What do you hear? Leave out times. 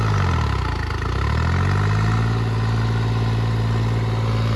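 New Holland 3630 tractor's three-cylinder diesel engine running hard while pulling a heavily loaded sugarcane trailer through deep mud. The engine's pitch drops and comes back up several times under the load.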